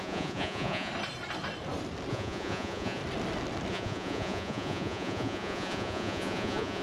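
Freight train of covered hopper cars rolling past close by: a steady rumble of steel wheels on rail, with irregular clacks as the wheels cross rail joints.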